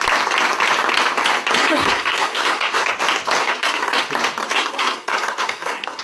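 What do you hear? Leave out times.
Audience applauding.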